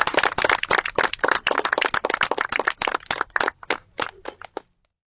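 Small audience applauding. The claps thin out to a few scattered ones and stop about four and a half seconds in.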